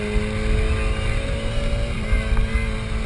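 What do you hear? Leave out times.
Engine of an off-road 4x4 running as it drives through the mud course.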